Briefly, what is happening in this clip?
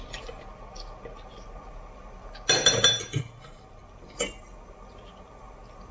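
Metal fork clinking against a dish.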